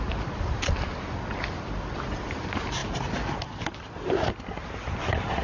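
Footsteps and handling noise from a handheld camera carried along a path, over a low steady rumble. A scatter of sharp knocks and clicks falls at irregular moments, the loudest a cluster from about three and a half to five seconds in.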